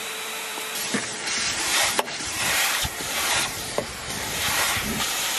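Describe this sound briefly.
Canister vacuum cleaner running with a steady hum.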